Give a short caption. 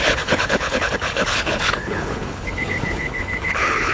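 Charcoal stick scratching across sketch paper.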